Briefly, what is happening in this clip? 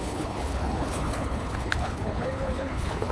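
City street background noise: a steady low rumble.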